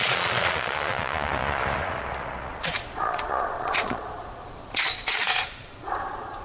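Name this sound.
rifle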